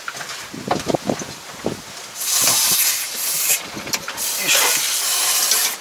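A few light metallic clicks and knocks, then a loud hiss starting about two seconds in, broken briefly twice, running until just before the end.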